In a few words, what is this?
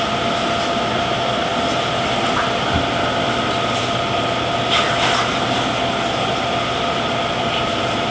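room tone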